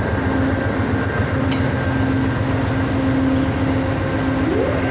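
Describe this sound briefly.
An Amtrak passenger train's cars rolling past on curved track.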